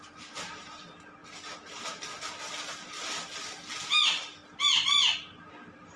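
Clear plastic garment bag crinkling as clothes are pulled out and handled. About three and a half seconds in comes one short, loud call that rises and falls in pitch, then two more close together about a second later.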